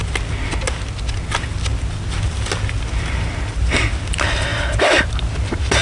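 Feathers being plucked by hand from a dead grouse that has gone stiff, so the feathers are hard to pull: scattered sharp ticks and rustles, with a louder short rushing burst about five seconds in.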